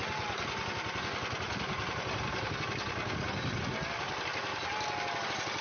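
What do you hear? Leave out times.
Small water-pump engine of a homemade mini tractor running steadily as the tractor drives over dirt, its pitch wavering briefly a few times.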